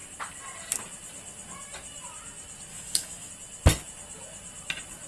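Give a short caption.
Scattered taps and knocks on a wooden chopping board as garlic cloves and an onion are handled and a knife is picked up.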